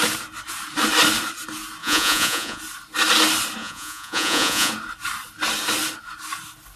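Hands working a soft durum-wheat (semola) and lard dough in a plastic bowl, the dough rubbing and scraping against the bowl. The strokes come in swells about once a second.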